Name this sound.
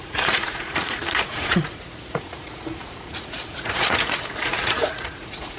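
plastic bag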